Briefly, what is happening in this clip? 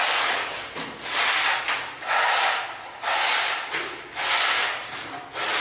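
Hand-sanding dried wall putty with sandpaper.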